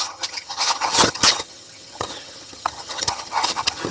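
Handling noise from a phone being moved against clothing: scattered rustling and light knocks, with a brief drop to near silence about two seconds in.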